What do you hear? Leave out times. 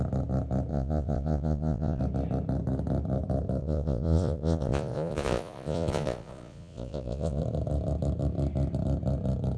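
Half-bridge-ported Mazda Renesis rotary engine running with a rapid, even pulse.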